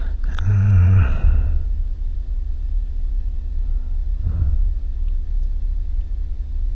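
Steady low electrical hum on the recording, with a single mouse click just after the start and a short voiced sigh about half a second in.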